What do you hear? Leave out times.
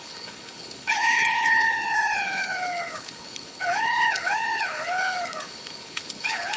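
Golden jackal howling close by: the tail of one wail falling in pitch.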